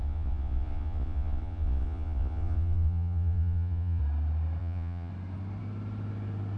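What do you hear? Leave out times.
Side-loading garbage truck running steadily while its automated grab arm empties wheelie bins, with scattered clunks and knocks of bins and lids.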